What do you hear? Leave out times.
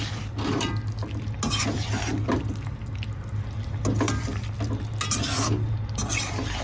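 Spatula stirring and scraping chicken liver and gizzard in a hot frying pan, with a light sizzle.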